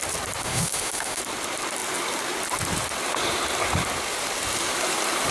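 Rustling and crackling of dry vegetation, with several sharp snaps in the first second and a half and a few more later, over a faint steady hiss.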